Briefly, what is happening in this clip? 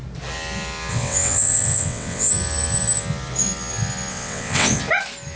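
Electric dog grooming clippers buzzing steadily as they cut through the dog's matted coat.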